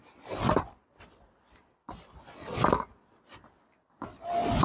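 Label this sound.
tennis racket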